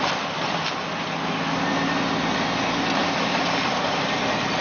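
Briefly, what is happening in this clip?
Vehicle engine and tyres on a gravel road, heard from inside the cab: a steady engine drone over rumbling road noise, the engine note dropping out and returning a few times as the speed changes.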